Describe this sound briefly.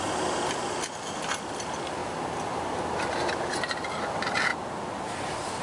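Scattered metallic clicks and clinks from a folding multitool's can opener on a tin can: the blade finishes the lid, the lid is bent up, and the tool is folded and set down on stone, over a steady hiss.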